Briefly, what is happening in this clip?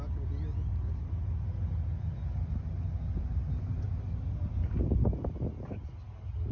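Helicopter flying low overhead.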